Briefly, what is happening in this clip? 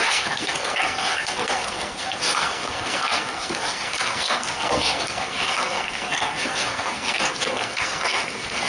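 A litter of five-week-old Rhodesian Ridgeback puppies eating together from one bowl: a dense, irregular run of short smacking and clicking sounds from many mouths and paws.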